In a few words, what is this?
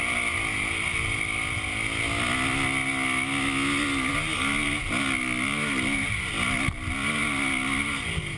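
dirt bike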